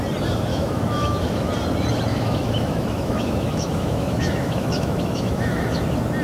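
Wetland ambience: many short bird chirps and calls over a steady low rumble, with a quick run of repeated notes near the end.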